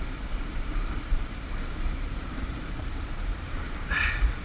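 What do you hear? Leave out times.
Steady low rumble of wind and water noise on a boat-mounted microphone.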